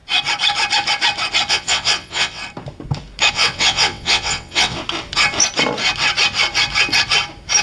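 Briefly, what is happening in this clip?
Hacksaw cutting through a rolled sheet-brass hinge barrel clamped in a vise.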